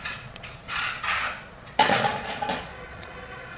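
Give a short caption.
Hairdressing scissors and a comb working through wet hair: a series of short rustling strokes and snips.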